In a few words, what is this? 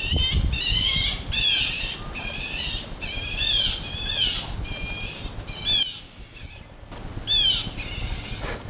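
blue jay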